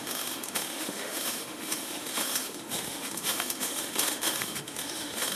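Bicycle being ridden, its chain and freewheel giving off irregular ticking and rattling clicks over steady rolling noise.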